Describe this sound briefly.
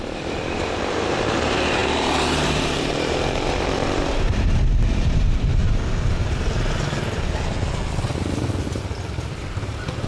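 Road traffic going past.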